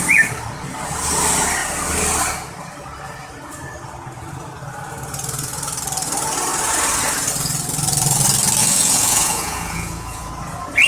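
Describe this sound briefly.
Caged cucak ijo (leafbird) calling.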